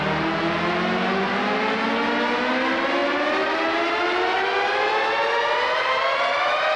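Intro of a hip-hop track: a full, many-toned sound sweeping slowly and steadily upward in pitch, like a riser. The beat drops with heavy kick drums right at the end.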